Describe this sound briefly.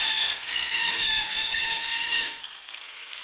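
Electric double cut (dual-blade) saw cutting through a snowmobile chassis's running board. The motor's pitch sags as the blades bite into the metal and climbs back when they run free, several times, under a high rasping cutting noise.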